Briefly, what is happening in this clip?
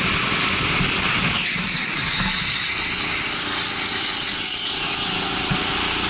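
Rental go-kart engine running at speed, its pitch rising and falling as it revs and eases off.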